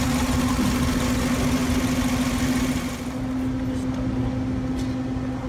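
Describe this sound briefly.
Toyota engine idling with a misfire: one cylinder of a waste-spark coil pair is not firing, which is put down to a bad ignition coil.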